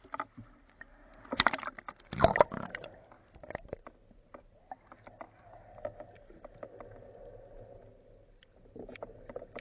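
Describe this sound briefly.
Sea water splashing and sloshing around a waterproof action camera as it dips in and out of the surface with a swimmer's strokes.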